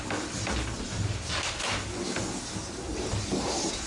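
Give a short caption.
Irregular rustling, scraping and clicking as a large hanging sheet is handled.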